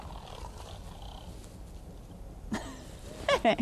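A woman laughing in short bursts, starting about three seconds in and growing louder toward the end, over a faint quiet background.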